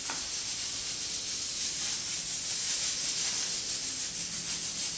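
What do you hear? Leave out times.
Small kitchen knife peeling and slicing an onion on a wooden board, with scattered sharp clicks of the blade meeting the board, over a steady hiss.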